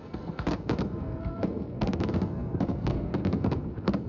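A large fireworks display: many sharp bangs in quick, irregular succession over a steady low rumble.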